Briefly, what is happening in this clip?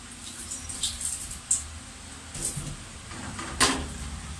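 Hands moving raw fish pieces around in a plastic bowl at a stainless-steel sink: scattered soft knocks and handling noises.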